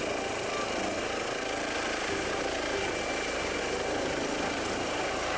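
Air ambulance helicopter lifting off, its turbine engines and main rotor running with a steady rushing noise and a thin high whine above it.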